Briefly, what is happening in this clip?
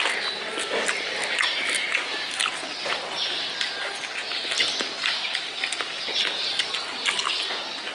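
Eating at a table.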